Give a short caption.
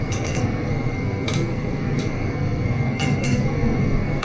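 Glass tumblers and a steel spoon clinking and knocking as the glasses are handled and set down on a serving tray: a scattering of short, sharp clinks.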